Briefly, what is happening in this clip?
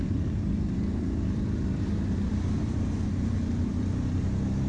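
ATV engine running while riding a dirt trail, its pitch rising and falling as the throttle changes, over steady rushing noise.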